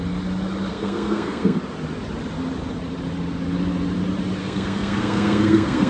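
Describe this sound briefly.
Heavy diesel trucks driving past.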